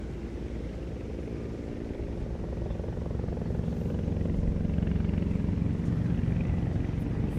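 Low engine rumble of a vehicle or aircraft, growing louder through the middle and easing off near the end.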